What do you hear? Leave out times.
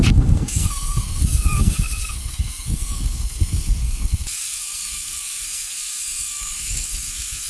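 Angle grinder running and grinding the steel of a railroad-track anvil: a steady high whine over a hiss, its pitch wavering slightly as the disc is pressed on the rail. A few louder low thumps come through.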